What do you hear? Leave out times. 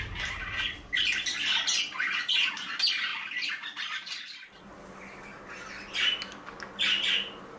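Budgerigar squawks and chirps.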